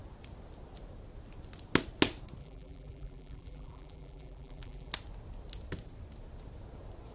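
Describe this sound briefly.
Wood fire crackling in a fireplace, with scattered sharp pops.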